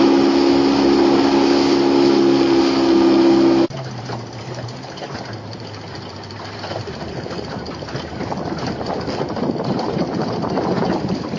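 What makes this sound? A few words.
boat engine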